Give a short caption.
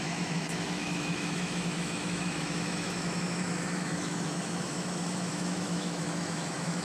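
A machine running steadily, a constant low hum over a broad rushing noise that does not change.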